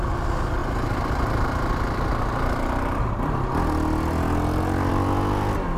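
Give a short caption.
KTM 525 XC quad's single-cylinder four-stroke engine under way, its pitch rising and falling several times as the rider speeds up and eases off.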